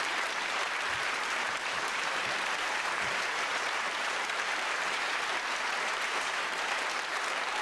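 Audience applauding steadily at the end of a piano performance.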